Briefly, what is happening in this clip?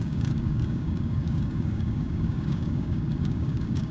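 Boeing 777-300 engines and airflow heard inside the cabin.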